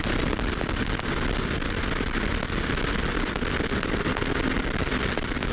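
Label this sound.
motorcycle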